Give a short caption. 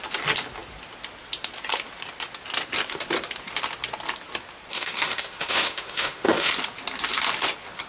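Clear plastic blister tray and thin plastic bag crinkling and crackling as a figure is lifted out of its packaging, in irregular bursts with a few sharp single clicks.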